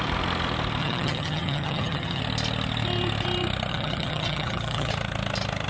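Tractor engine idling steadily, then cutting off abruptly at the end.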